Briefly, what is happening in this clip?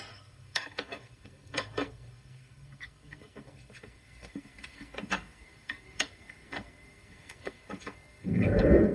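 Light metallic clinks and knocks from air fittings and a coiled hose being handled, over a faint steady low hum.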